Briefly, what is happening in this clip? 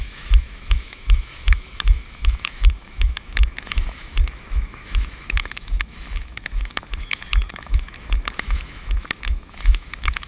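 A runner's footfalls.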